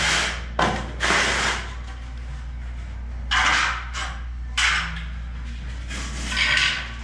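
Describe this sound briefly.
Hand float scraping and smoothing damp sand-cement mortar on a shower floor screed.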